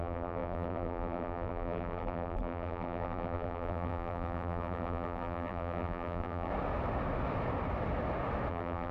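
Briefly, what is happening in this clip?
F-1 rocket engine gas generator firing on a test stand, burning liquid oxygen and RP-1 kerosene.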